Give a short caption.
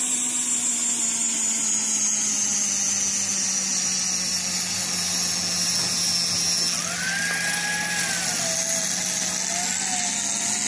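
Hand-held angle grinder running and grinding the steel surface of an excavator bucket pin as it turns in a lathe.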